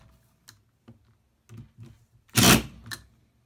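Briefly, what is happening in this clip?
Small metal parts clicking and clattering by hand as the one-way (sprag) starter clutch bearing is worked into place.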